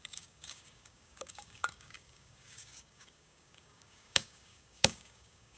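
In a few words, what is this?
saw and hatchet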